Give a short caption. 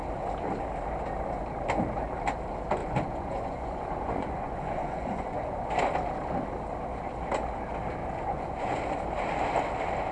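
Steady drone of a small fishing boat's engine running at sea, mixed with wind and water noise, with a few scattered light knocks on deck.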